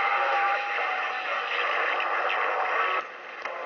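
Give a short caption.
Sharp CB-2460 CB radio receiving AM through its loudspeaker: band static with a few steady whistling tones and no clear voice.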